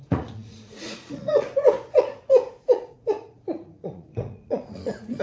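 A woman laughing in a run of short bursts, each falling in pitch, about three a second, growing softer toward the end.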